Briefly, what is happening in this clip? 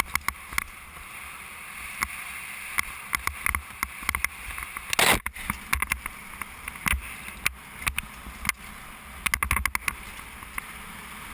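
Mountain bike ridden fast down a rough dirt trail, heard from a camera mounted on the rider.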